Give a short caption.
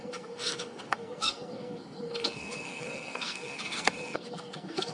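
Kingbirds and other small songbirds giving rapid, sharp chips and twitters as they mob a perched red-tailed hawk.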